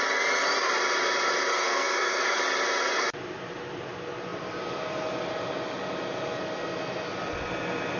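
CO2 laser cutter running while it cuts 12 mm plywood: a loud steady hiss with a whine. It breaks off suddenly about two and a half seconds in to a quieter steady machine hum, with a short click near the end.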